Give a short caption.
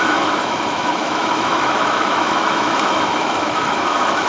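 Single-engine light aircraft's piston engine and propeller heard from inside the cabin, running steadily at low power through final approach, touchdown and rollout.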